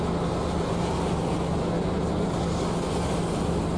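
Bus engine running steadily with tyre and road noise, heard from inside the passenger cabin as an even low hum under a rushing noise.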